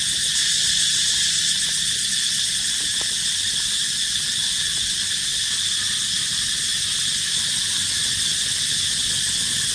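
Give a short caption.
Steady high-pitched drone of an insect chorus.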